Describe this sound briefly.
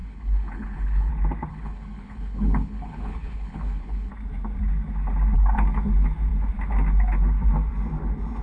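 Wind buffeting the microphone of a boom-mounted camera on a racing sailboat, with water rushing along the hull and scattered small knocks from gear on deck.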